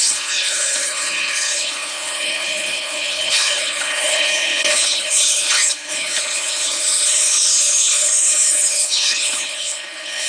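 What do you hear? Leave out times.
Industrial thickness planer cutting a board.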